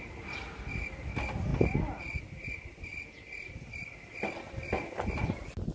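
Cricket chirping steadily, a short high chirp about two to three times a second, stopping near the end, with faint rustling and brief murmurs beneath.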